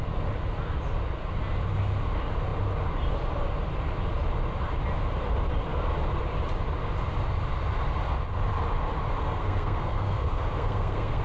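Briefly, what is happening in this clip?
JR West 223-series electric train running through a tunnel, heard from inside the car: a steady, loud rumble of wheels on rail, filling the cabin.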